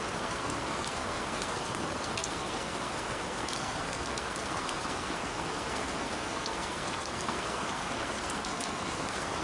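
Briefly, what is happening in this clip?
Steady rain falling, an even hiss with scattered sharper ticks of individual drops.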